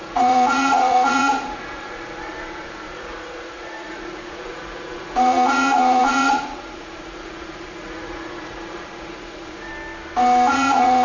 Reverse vending machine located in an underground carpark, located underneath the Kaunas bus station. Apparently stuck or broken, it keeps repeating a constant "not working" sound signal. Recorded with ZOOM H5.
Kauno apskritis, Lietuva, 22 April 2021, 21:16